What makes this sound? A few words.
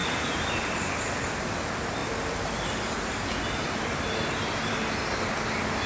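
crow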